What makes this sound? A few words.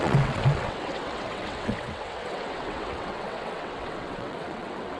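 river rapid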